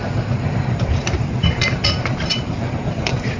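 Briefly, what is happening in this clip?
A knife slitting sausages lengthwise on a plastic cutting board: scattered clicks and taps of the blade against the board.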